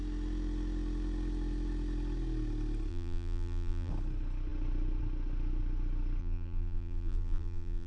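Ford Mustang EcoBoost's 2.3-litre turbocharged four-cylinder idling steadily, heard close behind the exhaust tips with a deep, even rumble. The car is shifted into reverse with the engine running, so the reverse light comes on.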